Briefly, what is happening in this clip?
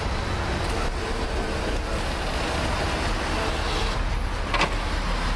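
Electric window regulator motor of a rack-type power window in a car door running and driving the glass, heard as a steady low drone with a couple of short clicks. The glass now stops short of the bottom because a welded-on nut keeps the rack off its worn last teeth, the fix for the regulator jamming when fully lowered.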